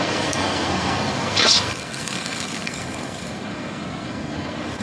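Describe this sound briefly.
Food sizzling in a hot wok, with a metal wok ladle scraping and clinking against the pan.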